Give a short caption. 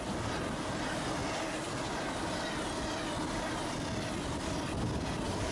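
Double-stack container freight train rolling past: a steady rumble and rattle of the well cars' wheels on the rails.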